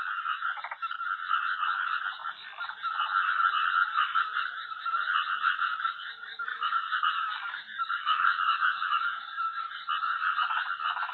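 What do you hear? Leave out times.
A dense chorus of many Japanese tree frogs calling at once, rapid overlapping croaks with no pauses.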